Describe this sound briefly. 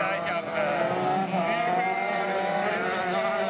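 Several 125 cc crosskart engines racing, their pitches rising and falling out of step as the karts rev up and back off through the corners, over a steady low hum.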